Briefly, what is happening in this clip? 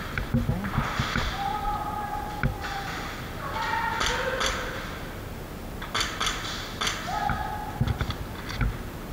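A player moving on foot: bursts of rustling.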